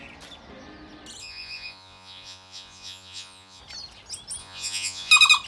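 Songbird singing in the trees: a varied run of warbling whistles, clicks and sharp notes. The loudest, a strong ringing note, comes about five seconds in.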